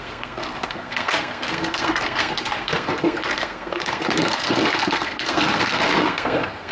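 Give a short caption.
Handling noises on a kitchen benchtop: scattered clicks and knocks.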